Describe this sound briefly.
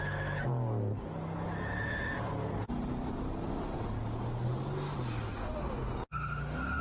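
Car engine revving up and down over and over, with tyres squealing in long steady screeches between the revs.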